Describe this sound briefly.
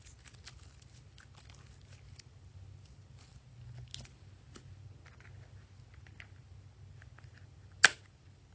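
Hands squishing sticky slime.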